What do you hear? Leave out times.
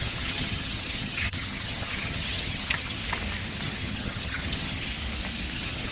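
Water dripping and trickling in a wet brick tunnel: many small drops and splashes over a steady watery hiss, with a faint low hum underneath.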